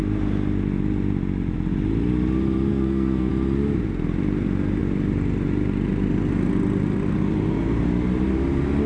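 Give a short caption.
Honda CBR600RR inline-four engine running at low speed.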